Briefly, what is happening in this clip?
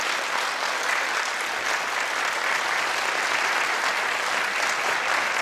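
Concert hall audience applauding.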